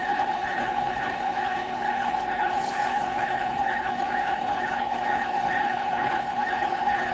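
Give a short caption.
Victor engine lathe running with a steady gear whine and a fast pulsing above it.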